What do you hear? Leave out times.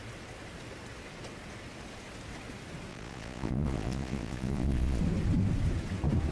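Heavy rain falling steadily, with deep thunder.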